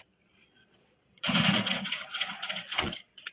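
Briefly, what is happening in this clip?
Short irregular spurts of rustling and clicking as upholstery fabric is handled and fed at an industrial sewing machine.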